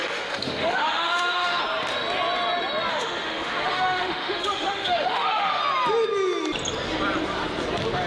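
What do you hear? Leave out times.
Indoor basketball game in a gymnasium: many short sneaker squeaks on the court and a ball bouncing, mixed with players' and spectators' voices.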